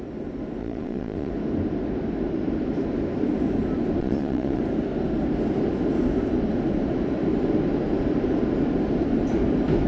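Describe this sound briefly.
An R160 subway car running through a tunnel, heard from inside the car as a steady rumble.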